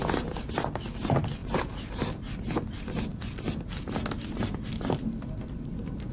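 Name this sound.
inflation bulb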